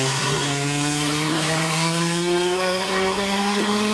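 Turbocharged Honda Civic four-cylinder on a chassis dyno, revs climbing steadily through a full-throttle pull with a faint rising turbo whistle; a test of boost after a little boost-solenoid duty was added. About four seconds in the driver lifts off and the revs and whistle fall away.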